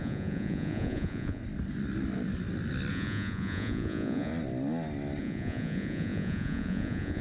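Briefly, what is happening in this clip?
2008 Suzuki RM-Z250's four-stroke single-cylinder engine running hard, its pitch rising and falling over and over as the rider works the throttle and shifts through gears.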